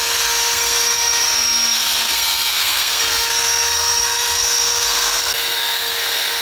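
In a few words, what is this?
rotary tool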